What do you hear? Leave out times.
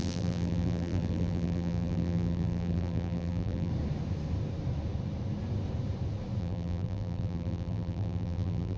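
Steady low rumble of a regional passenger train running at speed, heard from inside the carriage.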